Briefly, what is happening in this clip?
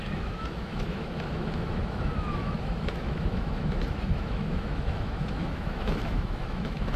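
Wind rushing over the microphone of a camera on a moving bicycle: a steady, rumbling haze.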